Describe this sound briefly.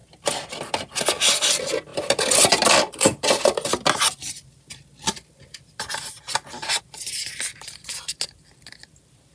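A wireless computer mouse and its USB receiver being handled: irregular bursts of plastic scraping, scratching and clicking, with short pauses between them.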